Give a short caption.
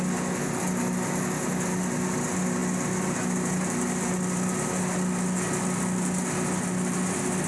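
Sawdust grinding plant running: the wood-powder grinding mill and its air-conveying blower give a loud, steady machine drone with a rushing hiss of air and material over it.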